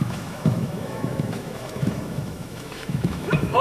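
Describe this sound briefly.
Bare feet thumping and shuffling on a hardwood gym floor during point sparring, in irregular knocks.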